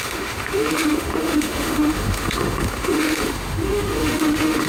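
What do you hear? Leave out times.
Dualtron Ultra electric scooter riding over a rough dirt trail: the motor's whine wavers up and down in pitch with the throttle and speed, while the scooter clatters with sharp knocks and rattles over bumps.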